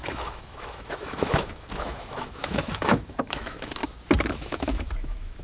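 Rustling and scuffing of a cut piece of carpet being handled and pushed into place against wooden boards, with a heavier thump about four and a half seconds in.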